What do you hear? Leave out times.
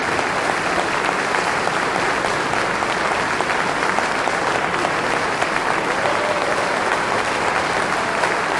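Concert audience applauding steadily after the final chord of an orchestral piece.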